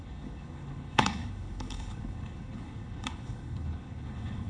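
Sharp clicks and snaps of a small screwdriver prying at a scooter's glued plastic headlight housing: one loud click about a second in, then two fainter ones, over a low steady hum.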